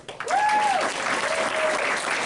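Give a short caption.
An audience applauding loudly.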